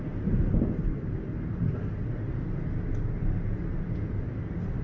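Steady low rumble and hum of a subway train standing at a terminal station platform, with a few faint knocks.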